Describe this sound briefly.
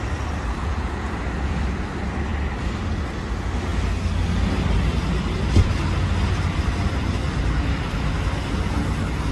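Road traffic on a busy city avenue.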